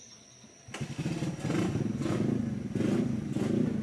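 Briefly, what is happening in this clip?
Motorbike engines running, broken up by sudden cuts.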